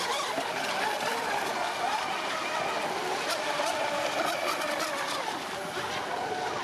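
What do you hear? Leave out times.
Several radio-controlled catamaran race boats running at speed, their motors whining and rising and falling in pitch as the throttle changes.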